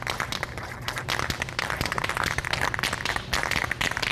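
Aerosol spray paint can shaken hard, its mixing ball rattling in fast clicks that get louder about a second in.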